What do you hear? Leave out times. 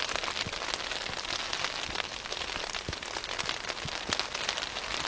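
Steady hiss of heavy rain.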